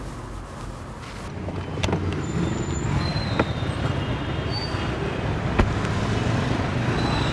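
City street traffic, with motorbike and car engines running by. It grows louder about one and a half seconds in, and a few short sharp knocks sound through it.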